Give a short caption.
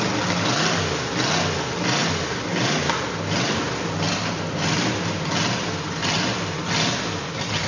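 MerCruiser marine 302 (5.0 L Ford small-block) V8 running on a test stand, revved up and down again and again; it sounds mean.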